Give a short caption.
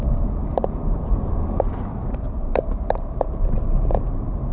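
Car driving, heard from inside the cabin: a steady low rumble of engine and road, with irregular clicks and knocks scattered through it.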